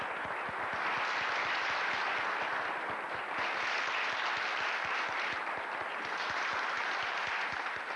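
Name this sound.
audience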